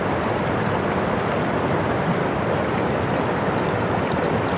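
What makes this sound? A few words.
ambient noise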